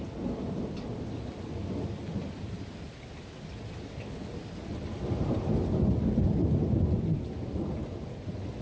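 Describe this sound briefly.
Rolling thunder over steady rain.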